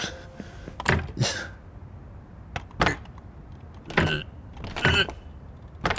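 A locked double glass door being pulled and shaken against its lock, giving a series of short rattles and thunks about a second apart.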